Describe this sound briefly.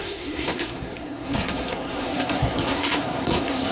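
Clicks and knocks of things being handled.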